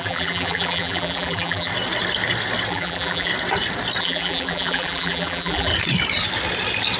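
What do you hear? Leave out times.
Steady running or splashing water with a faint low hum under it.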